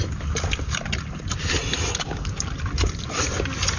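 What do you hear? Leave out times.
Several people eating with their hands: scattered soft chewing, lip-smacking and small clicks of food and fingers, over a low steady rumble.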